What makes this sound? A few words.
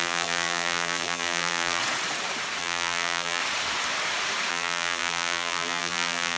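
stream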